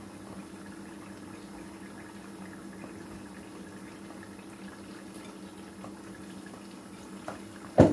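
Pot of tomato stew simmering, a faint steady bubbling with a low hum under it, as pieces of fried mackerel are laid into it. Near the end comes a short, loud clatter.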